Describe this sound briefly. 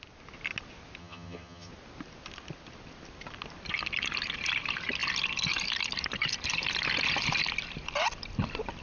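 Water noise heard through an underwater camera.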